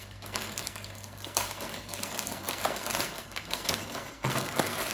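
Clear plastic packaging bag crinkling and rustling as it is handled and opened around a plush onesie, with irregular crackles and a few louder ones.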